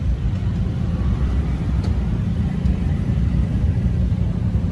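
Steady rumble of road traffic going by, a continuous low noise without any single vehicle standing out.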